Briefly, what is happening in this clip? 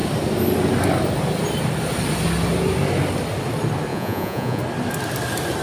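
Motorcycle on the move along a highway: a steady engine drone with road and wind noise.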